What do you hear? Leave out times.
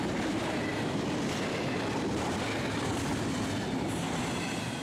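Norfolk Southern freight train of double-stack container cars rolling steadily past, its wheels clicking over the rail joints with some high-pitched wheel squeal.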